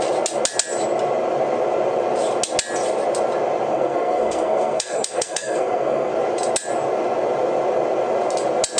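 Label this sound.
hammer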